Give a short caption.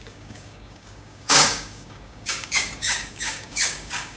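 Sharp taps and knocks as a baby macaque moves about on a laminated board and among kitchen objects.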